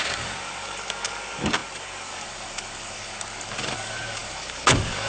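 Car engine idling in heavy rain, with a car door thumping shut about one and a half seconds in and again, louder, about four and a half seconds in; the engine note rises after the second thump.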